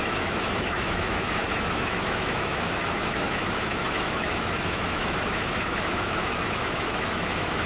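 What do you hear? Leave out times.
Steady rain falling in a sunshower, an even hiss of drops with faint scattered ticks.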